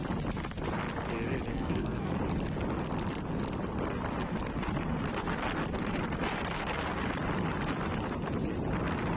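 Strong wind blasting across the microphone on a fishing boat in rough seas, a loud steady roar with constant buffeting that covers all other sound.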